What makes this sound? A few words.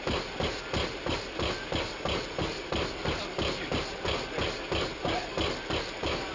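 treadmill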